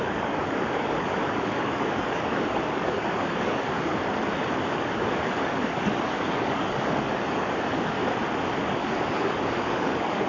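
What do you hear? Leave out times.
A fast mountain stream rushing and splashing over rocks in white-water rapids, steady and loud.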